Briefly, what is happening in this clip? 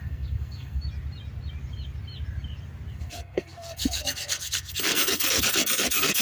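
White radish being grated on a metal box grater.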